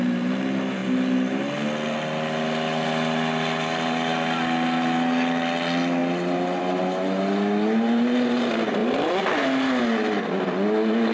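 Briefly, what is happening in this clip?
Race car engines running.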